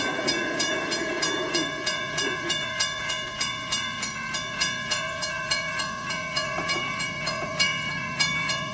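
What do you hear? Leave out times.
Railroad crossing warning bell ringing in steady, regular strokes.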